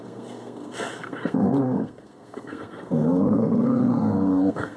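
Belgian Malinois growling while tussling with another dog on a bed: a short growl about one and a half seconds in, then a long, drawn-out growl from about three seconds in to near the end.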